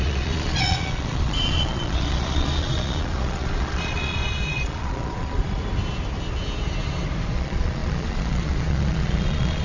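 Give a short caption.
Mixed city road traffic: a steady rumble of cars, auto-rickshaws and motorcycles driving past.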